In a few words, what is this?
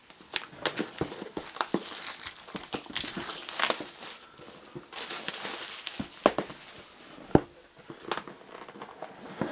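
shrink wrap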